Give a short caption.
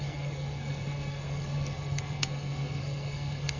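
A few light clicks of a thin metal tool working at the internals of an opened smartphone, over a steady low hum.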